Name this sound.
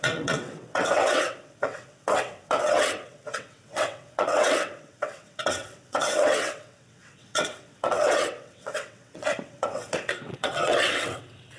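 spoon stirring pot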